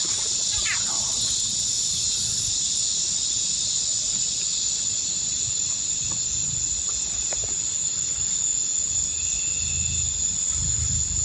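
Night insect chorus: crickets trilling steadily in a continuous high-pitched band.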